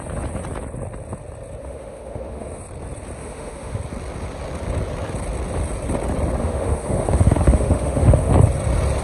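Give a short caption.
A vehicle on the move.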